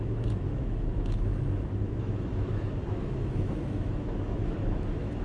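Steady low rumble of city background noise, with a couple of faint clicks in the first second and a half.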